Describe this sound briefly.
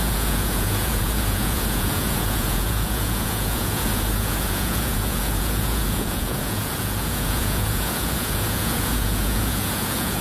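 Ferry's propeller wash churning at the stern in a steady rush, with wind on the microphone and a low engine rumble underneath.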